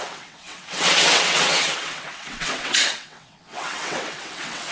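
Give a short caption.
Rustling as fire-starting material is handled at the open firebox of a wood stove.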